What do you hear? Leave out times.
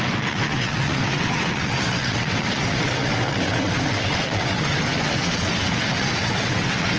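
Covered goods wagons of a freight train rolling past at close range: a steady, loud running noise of steel wheels on the rails.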